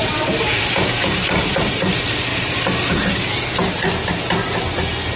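Sausage meat sizzling in a stainless steel sauté pan, a steady frying hiss, while a wooden spatula stirs it. The spatula knocks sharply against the pan at irregular moments, several times.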